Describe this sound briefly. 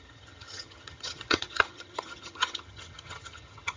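A small cardboard box being pried and torn open by hand. Scattered sharp clicks and crackles.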